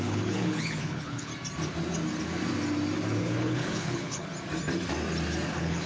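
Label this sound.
vehicle engine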